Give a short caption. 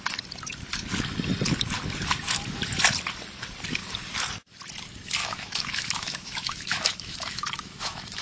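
Water sloshing and splashing in a metal basin as hands rub and rinse bok choy, with many small splashes and drips.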